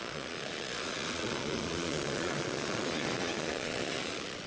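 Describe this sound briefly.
Ocean surf breaking and washing up on a sandy beach, with wind buffeting the microphone.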